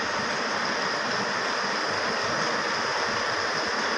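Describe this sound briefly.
Loud, steady mechanical clatter of powerloom textile machinery running.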